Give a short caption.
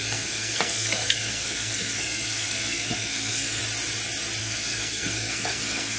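Lamb's liver, bacon rashers and sliced onions sizzling steadily in a hot frying pan, with a few faint clicks of metal tongs as the liver is turned. A low steady hum runs underneath.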